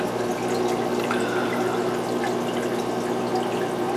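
Aquarium filter running: a steady trickle and splash of water falling back into the tank, with a low steady hum underneath.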